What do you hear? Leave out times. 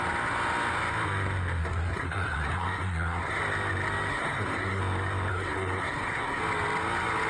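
Sprint car engine at racing speed, heard from inside the open cockpit: a loud, unbroken engine note mixed with wind noise.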